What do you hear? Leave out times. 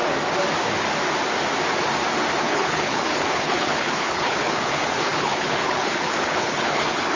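Steady rain hissing, an even rushing noise that does not change.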